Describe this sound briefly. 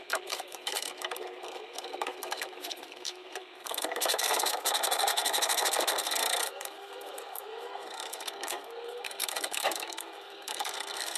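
Ratchet wrench clicking in runs as a bolt is wound in on the car's underside.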